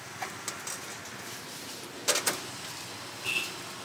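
Busy street background with a steady traffic hum, broken by two sharp clicks a moment apart about halfway through and a brief high beep near the end.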